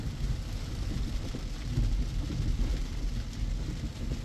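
Heavy rain falling on a van's roof and windshield, heard from inside the cabin, over the steady low rumble of the van driving on a wet road.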